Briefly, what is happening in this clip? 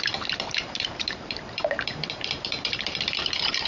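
A metal utensil briskly beating runny pumpkin pie filling in a ceramic bowl: fast, rapid clinks against the bowl, in several spells broken by short pauses.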